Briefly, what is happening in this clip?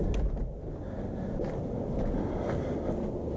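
A door and footsteps.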